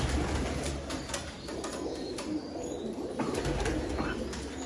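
Flock of domestic tippler pigeons cooing together in a continuous low murmur, with a few short wing flaps.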